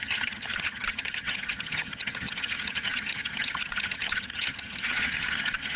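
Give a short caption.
Heavy rain and wet-road spray hissing steadily, with raindrops crackling on the helmet camera's housing, on a motorcycle moving at speed.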